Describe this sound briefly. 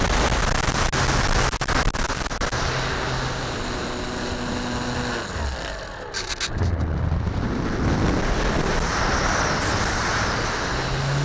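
Wind rushing over the onboard camera microphone of an RC T-28 plane in flight, with the hum of its E-flite Power 10 brushless motor and three-blade propeller shifting in pitch with the throttle.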